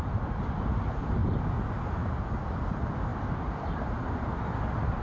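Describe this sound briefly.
Steady low rumble of outdoor background noise.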